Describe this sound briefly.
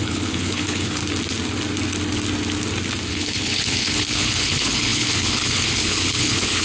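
Eggs and spinach frying in a nonstick pan.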